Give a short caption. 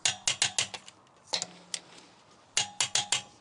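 Wrench ratcheting on car wheel bolts as they are tightened.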